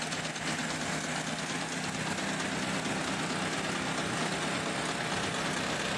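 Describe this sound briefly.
The homemade helicopter's small engine running hard, with a rapid, even popping exhaust beat.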